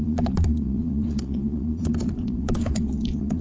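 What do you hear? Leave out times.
Computer keyboard keys clicking in irregular bursts of typing over a steady low hum.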